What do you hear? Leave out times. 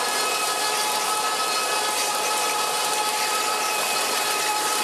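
Dewulf P3K beet harvester and its tractor running while lifting red beets: a steady mechanical clatter with a constant whine over it.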